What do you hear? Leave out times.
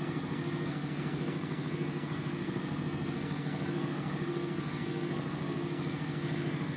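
Four-head CNC punching and perforation machine running, a steady low mechanical hum with a fast, even pulsing from its punch heads.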